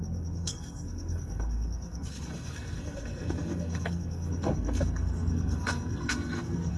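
A cricket trilling steadily, with sharp clicks and knocks of pots and bags being handled, once about half a second in and several times near the end, over a low steady hum.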